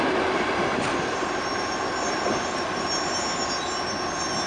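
Passenger train carriages rolling away on the rails as the train pulls out. The noise fades over the first couple of seconds, with a single knock about a second in and a thin high wheel squeal later.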